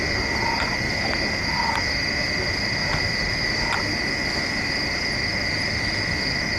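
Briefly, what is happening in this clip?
Night chorus of crickets and other insects: two steady trills at different pitches, the higher one pulsing rapidly.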